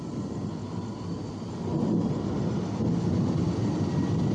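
Thunder rumbling in a rainstorm: a low, rolling rumble that swells louder about two seconds in.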